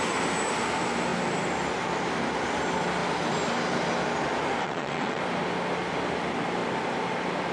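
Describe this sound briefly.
Convoy of heavy armoured patrol vehicles of the Ridgeback type driving past, with engines running with a steady low hum under a loud, steady rush of noise. High thin whines rise and fall several times as vehicles pass.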